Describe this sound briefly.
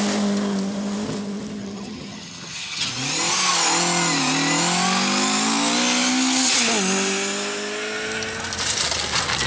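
Several rally cars one after another on a gravel stage, engines revving hard and dropping between gear changes as they slide through corners, with gravel spraying.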